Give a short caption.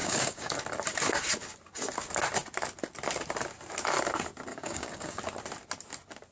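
Cardboard advent-calendar doors and plastic packaging being opened by hand: crinkling and crackling with small clicks and bits of tearing.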